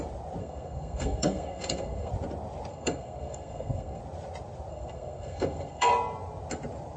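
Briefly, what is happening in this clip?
A 13 mm wrench clicking and clinking on the steering shaft's universal-joint bolt as the loose bolt is tightened: scattered light ticks at uneven intervals.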